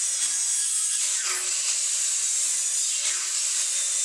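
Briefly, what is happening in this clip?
Kobalt sliding compound miter saw running, its tilted blade cutting a 45-degree bevel along the edge of a wooden board.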